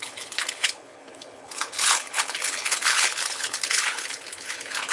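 Baking paper crinkling and rustling as it is pulled away from the edge of a freshly baked cake base, in quick crackly bursts with a short lull about a second in.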